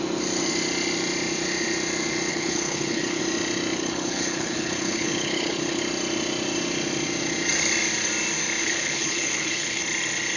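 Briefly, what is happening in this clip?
Mustang MT5025 mini CNC wood lathe running, its spindle turning a wooden blank while the cutting tool shaves the wood, with a steady hum under the cutting.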